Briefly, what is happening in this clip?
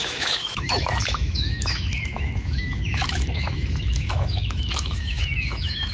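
Feet treading in wet, sloppy mud, with birds chirping over a low rumble.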